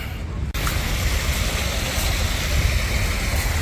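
Shallow water running along a tiled channel of a water feature: a steady rushing hiss that starts abruptly about a second in, over a constant low rumble.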